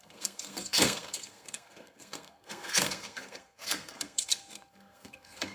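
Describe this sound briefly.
Hand assembly of a metal chandelier frame: irregular clicks, clinks and light knocks of metal parts as a threaded rod is fitted into the frame and its nut tightened by hand.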